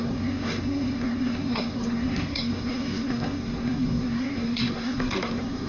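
Forks clinking and scraping on plates and glass bowls while food is cut and eaten: scattered light clinks over a steady low hum.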